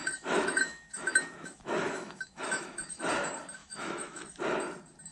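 Heavy, rhythmic breathing of a hunter trudging through snow, about one breath a second.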